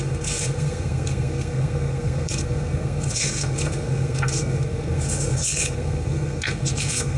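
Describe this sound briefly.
Scattered light clicks and rustles over a steady low hum.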